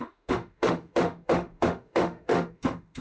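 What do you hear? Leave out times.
Meat cleaver chopping raw boneless chicken into mince on a plastic cutting board.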